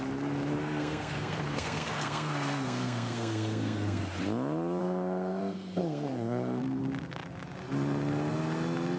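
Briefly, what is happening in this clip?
Opel Corsa B competition car's engine revving hard, its pitch climbing through each gear and dropping at each shift or lift off the throttle.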